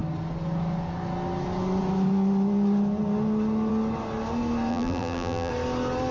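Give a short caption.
A dirt bike's engine running as it wheelies.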